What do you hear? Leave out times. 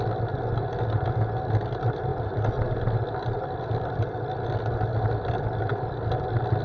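Steady wind buffeting and road rumble on a bicycle's handlebar-mounted camera microphone while riding along an asphalt road, a constant low rumble with no breaks.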